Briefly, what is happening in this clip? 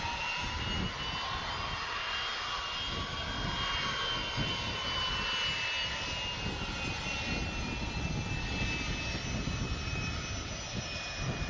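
Twin Rolls-Royce Tay 611-8C turbofans of a Gulfstream G450 (GIV-X) running as the jet taxis: a steady jet whine with high tones that drift slightly lower, over a low rumble.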